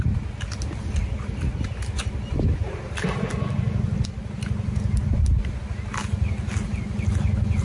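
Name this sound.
rumble and eating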